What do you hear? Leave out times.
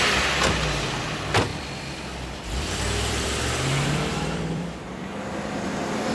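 Land Rover Discovery II SUV engine starting and revving.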